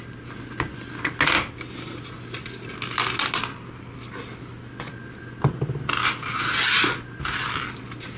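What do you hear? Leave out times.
Hard plastic parts of a robot vacuum's dust-bin container being handled and pulled apart: scattered clicks, knocks and rattles.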